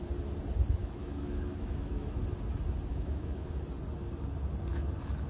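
Steady high-pitched insect chorus in woodland, with a low rumble underneath and a few faint ticks near the end.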